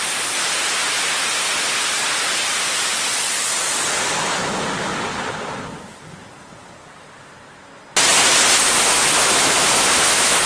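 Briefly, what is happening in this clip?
F/A-18 jet engines at full power during night catapult launches from a carrier deck: three long stretches of loud jet noise, each starting suddenly and fading away as the jet leaves.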